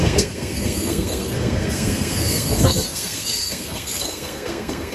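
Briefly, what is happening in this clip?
Railroad tank cars of a freight train rolling past close by: a steady rumble of steel wheels on rail, with clacking over the rail joints and some high-pitched wheel noise.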